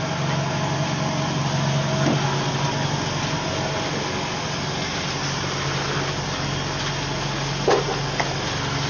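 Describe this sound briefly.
Concrete vibrator table running with a steady, loud hum under plastic paver moulds filled with wet concrete.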